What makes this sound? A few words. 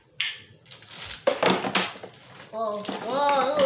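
toy train track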